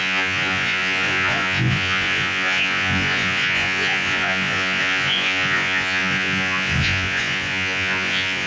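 Heavy rain falling on a tiled courtyard: a steady hiss with scattered sharp ticks of drops striking the paving.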